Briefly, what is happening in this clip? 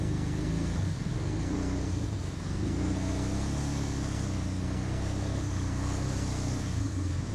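Quad (ATV) engine running under varying throttle through deep mud, its revs rising and falling.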